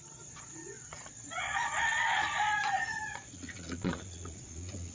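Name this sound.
rooster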